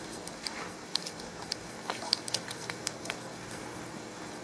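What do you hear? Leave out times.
Boston terrier puppy chewing a nylon Nylabone.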